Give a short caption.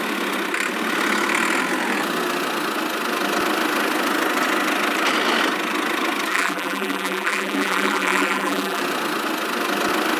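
Steady engine-like running of the miniature toy tractor as it pulls its loaded trolley.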